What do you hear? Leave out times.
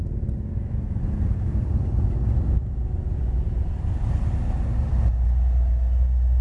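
Road vehicles passing close by with steady engine rumble.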